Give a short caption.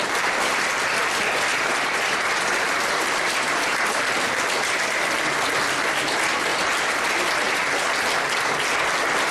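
A large congregation applauding steadily and without a break, a long run of sustained clapping.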